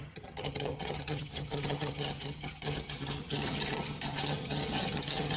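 Metal scraper spatula rasping rapidly up and down a crack in a rough, floated render wall, opening the crack into a V shape. Rapid, repeated scraping strokes start about half a second in.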